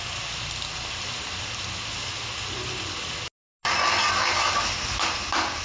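A steady low hum, then after a short cut a metal spatula stirring and scraping chicken pieces in a steel wok, with two sharp knocks of the spatula against the pan near the end.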